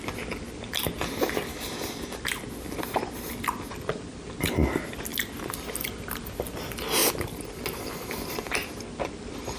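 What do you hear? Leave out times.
Close-miked chewing of a barbecue chicken sub.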